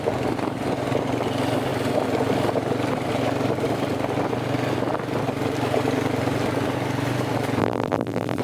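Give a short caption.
Quad (ATV) engine running steadily while riding.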